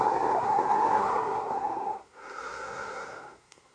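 A man breathing slowly and deeply through the mouth to catch his breath between exercise sets: a long, loud breath of about two seconds, a quieter breath of about a second, and another starting at the very end.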